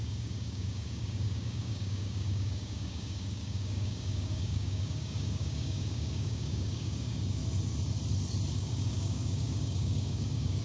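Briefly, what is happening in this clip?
Norfolk Southern diesel freight locomotives approaching and passing, the engines' low drone steadily growing louder.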